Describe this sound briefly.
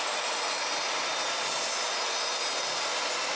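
Evolution R210SMS+ sliding mitre saw running and its blade cutting through a piece of wood.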